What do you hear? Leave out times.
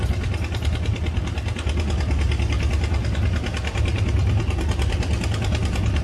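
Antique farm tractor engine running with a steady, low, even note.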